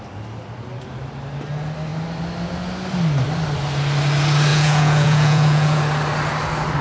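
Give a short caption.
Road traffic passing.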